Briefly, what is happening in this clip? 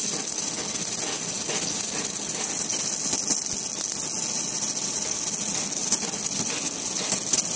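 Automatic arc welding head on a column-and-boom manipulator welding a steel plate: a steady high hiss with scattered sharp crackles and pops.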